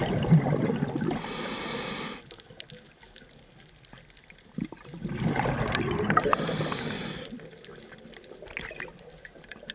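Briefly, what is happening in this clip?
Scuba diver breathing through a regulator underwater.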